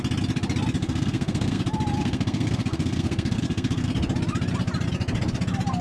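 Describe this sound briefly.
Small wooden motorboat's engine running steadily at full speed, a fast, even chugging pulse, over the hiss and rush of the hull cutting through rough, choppy water.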